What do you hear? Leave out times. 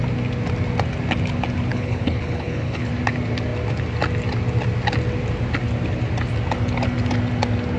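German Shepherd puppy chewing a raw fish.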